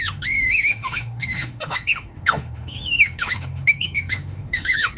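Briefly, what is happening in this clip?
Tufted capuchin monkey (mono maicero) calling: quick runs of high-pitched, squeaky calls that waver up and down in pitch.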